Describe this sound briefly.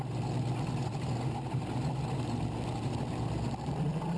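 Needle-nose STV drag boat's engine idling.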